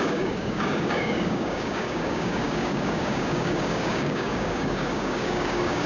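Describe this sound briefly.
Metro-North commuter train running past: a steady rumble of wheels on rail with a motor hum.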